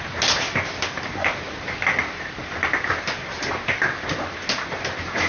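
Parrots in an aviary giving short, sharp chirps and clicks at irregular intervals, about one or two a second.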